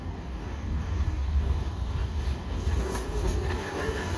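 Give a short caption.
Sydney light rail tram, an Alstom Citadis X05, passing close by: a steady low rumble of the wheels on the street track.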